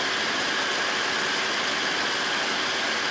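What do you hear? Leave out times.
John Deere 5320 tractor and John Deere 270 disc mower running steadily while mowing grass: the tractor's engine under load together with the whir of the mower's spinning cutter discs and gear drive, with a steady whine riding on top.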